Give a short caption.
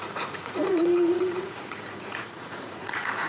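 Handling of a small cardboard toy box: a few soft clicks and scrapes of card as the box is opened and a miniature carton is slid out.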